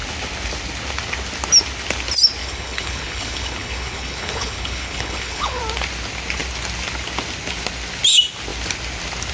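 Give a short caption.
A baby macaque giving short, high-pitched squeaks, about a dozen scattered through, over a steady patter of rain on leaves.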